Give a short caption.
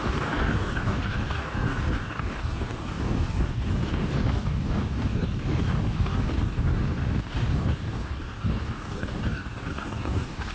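Loud, continuous wind noise on the camera's microphone mixed with the rumble and rattle of mountain bike tyres rolling fast over a dirt and leaf-covered trail.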